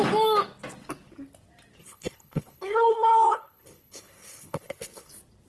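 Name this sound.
child voice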